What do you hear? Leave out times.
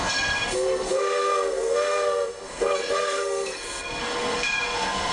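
Shay geared steam locomotive 'Dixiana' No. 1 running, its exhaust beating in a steady rhythm of chuffs over a constant hiss of steam.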